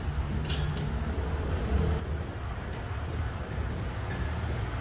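Steady low rumble of workshop background noise, with a couple of light metal clinks from hand tools a little under a second in.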